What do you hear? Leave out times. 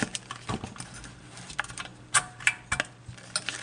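Handling noise of 120 roll film being loaded into a Kiev 60 camera: the backing paper rustles and crinkles while hands, spool and camera parts make a steady run of small clicks and knocks.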